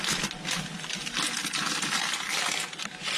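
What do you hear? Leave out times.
Irregular rustling and crackling close to the microphone, with many scattered clicks, as of cloth or plastic being handled.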